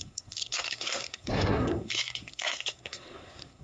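A baseball card pack's foil wrapper being torn open and crinkled by hand: faint crackling in short bursts, dying away about three seconds in.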